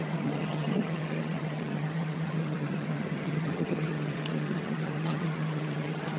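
A steady low mechanical hum, like a fan or household appliance running, with a few faint light taps.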